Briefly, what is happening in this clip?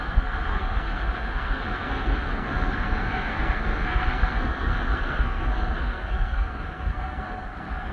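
Skis running and scraping over hard-packed groomed snow in a steady hiss, with wind buffeting the microphone as a gusty low rumble.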